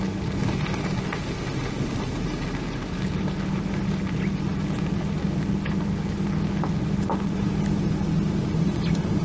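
A southern red-billed hornbill's bill digging through dry rhino dung: soft rustling with a few faint clicks. A steady low hum runs underneath.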